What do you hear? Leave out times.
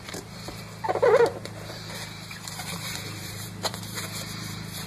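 Adhesive tape being pulled off the roll, torn and pressed onto a foam model airplane: scattered crackles, rips and light handling clicks.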